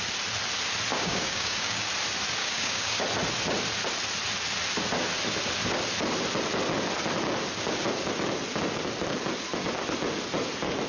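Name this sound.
firecracker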